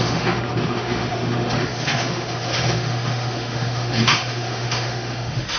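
Sears Craftsman 1/2-horsepower garage door opener running, pulling a sectional garage door down: a steady motor hum with irregular clicks and clatters from the door and track. It stops just before the end as the door closes.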